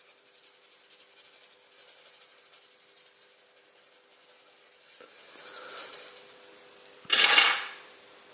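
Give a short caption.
A coin rubbed in small circles on a sketchbook page.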